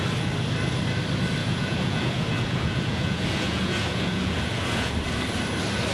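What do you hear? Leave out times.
Freight train of coal cars rolling past: a steady rumble of wheels on rail.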